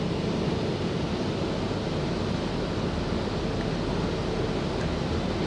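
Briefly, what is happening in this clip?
Steady running noise of a Stockholm metro C20 train moving along the track, heard from inside the car: an even rumble with no breaks.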